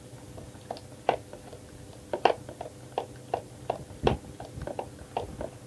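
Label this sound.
spoon stirring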